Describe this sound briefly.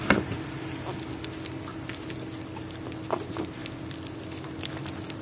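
Newborn puppies squeaking faintly and shuffling against their mother.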